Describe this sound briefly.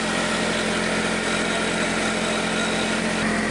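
Pneumatic die grinder running steadily against the edge of a ring cut from 3-inch exhaust pipe, smoothing the cut edge, with no change in pitch or level.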